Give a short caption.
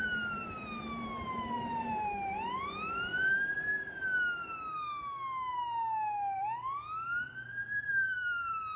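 Ambulance siren in wail mode.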